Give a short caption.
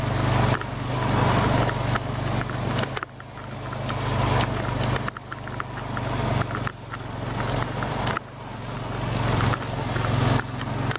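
Honda Rancher ATV's single-cylinder engine running under way.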